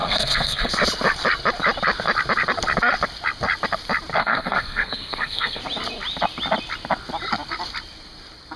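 Small flock of white domestic ducks quacking in a rapid run of short calls, thinning out and fading near the end.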